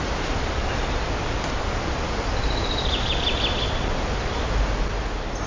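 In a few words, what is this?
bird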